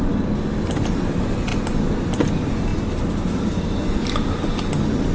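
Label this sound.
computer mouse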